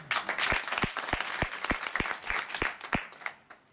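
A small group applauding, with one pair of hands clapping close by at about three claps a second; the applause dies away about three and a half seconds in.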